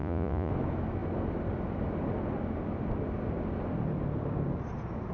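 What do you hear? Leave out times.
A small motorcycle's engine running at cruising speed, with wind and road noise.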